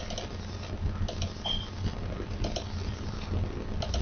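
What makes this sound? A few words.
computer mouse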